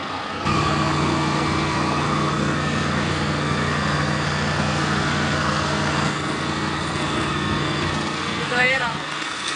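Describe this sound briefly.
A fire truck's engine running steadily.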